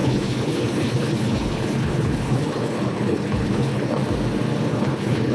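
Steady, even rushing noise from a commercial kitchen's extractor canopy and lit gas range.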